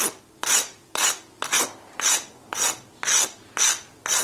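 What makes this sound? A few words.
rasp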